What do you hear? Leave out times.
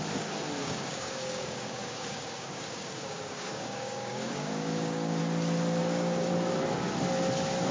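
Outboard motor of a motorboat running alongside at speed.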